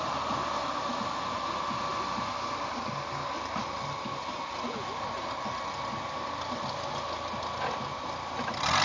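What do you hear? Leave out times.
Off-road trial 4x4's engine revving hard in surges as it climbs a rocky slope.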